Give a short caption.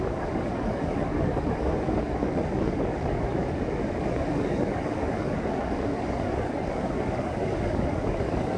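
Gulf of Mexico surf breaking on a sandy beach: a steady, continuous rushing wash of waves.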